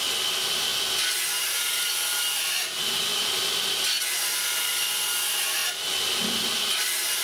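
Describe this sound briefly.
Burr King Model 760 electric belt grinder running, with a steel lawn-mower blade held in its blade-sharpening attachment and ground against the abrasive belt in repeated passes.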